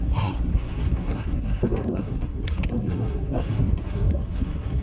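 Mountain bike descending a rough dirt trail at race speed: a heavy wind rumble on the microphone, with tyre noise and the irregular rattle and knocks of the bike over bumps.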